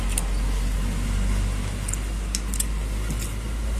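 Steady low background rumble with a faint hiss and a few faint, short light clicks.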